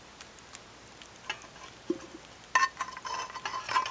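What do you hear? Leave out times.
Small-scale camp cooking with a frying pan of eggs on a pot stove.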